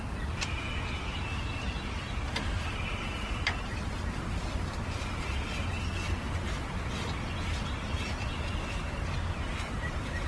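Steady low outdoor rumble with faint, intermittent high chirping. Over it come a couple of light clicks, about a second and three and a half seconds in, from a flathead screwdriver working a hose clamp on a transmission cooler line.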